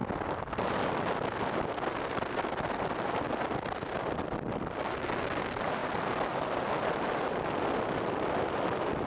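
Steady wind buffeting the microphone of a bike moving along a road, a loud even rush with road and vehicle noise mixed underneath.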